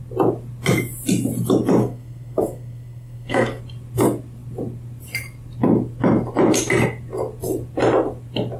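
Wooden toy train track pieces clacking and knocking together as they are handled, pulled apart and fitted by hand: a string of irregular sharp wooden knocks, thickest in the second half, over a faint steady low hum.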